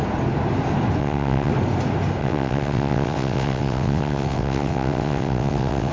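Steady rumble of a passenger train running at speed, heard from inside the carriage: wheels on the rails and the coach's running noise, with a few faint clicks.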